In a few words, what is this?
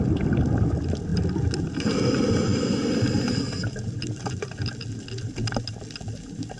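scuba bubbles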